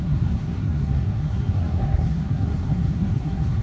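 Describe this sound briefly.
Steady low rumble of running machinery, with a constant whining tone above it.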